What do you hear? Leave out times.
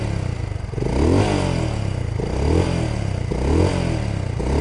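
BSA Gold Star 650's single-cylinder engine showing off its exhaust note.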